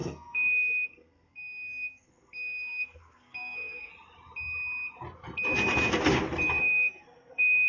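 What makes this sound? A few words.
reversing alarm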